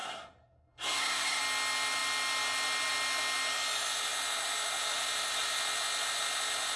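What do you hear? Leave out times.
DeWalt cordless portable band saw running free with a freshly fitted and tensioned blade.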